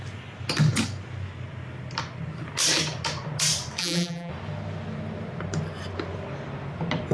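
Metal F-clamps being released and wooden jig pieces handled on a worktable: a sharp click at the start, a couple of knocks, then four loud clacks in quick succession midway, and a duller wooden knock near the end as a piece is set down.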